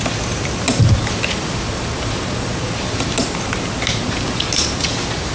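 A few light plastic clicks and taps as a wiring connector is worked onto the plastic housing of a BMW 800 GS in-tank fuel pump assembly.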